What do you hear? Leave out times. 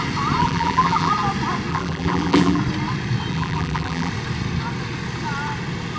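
Three-cylinder diesel engines of John Deere 5050 tractors running steadily under load as they work the field, one pulling a laser land leveler.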